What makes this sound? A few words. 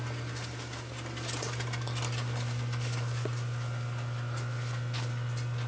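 hum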